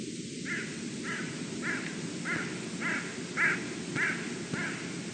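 White-tailed eagle calling: a series of eight evenly spaced call notes, a little under two a second, loudest about three seconds in.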